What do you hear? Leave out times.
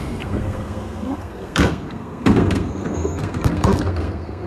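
Mercedes-Benz Econic bin lorry running during a recycling bin collection.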